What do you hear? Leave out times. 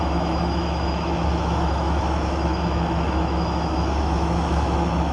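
Aircraft engine running steadily nearby: a constant high whine over a low drone and rush, with no change in pitch.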